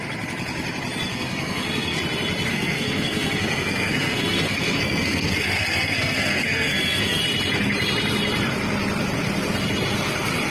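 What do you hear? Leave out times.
Street traffic.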